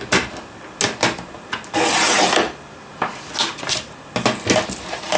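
Paper trimmer's cutting blade pushed along its track, slicing through designer paper with a loud scraping swish of about half a second, about two seconds in. Before and after it come sharp clicks and knocks from the trimmer and the paper being handled.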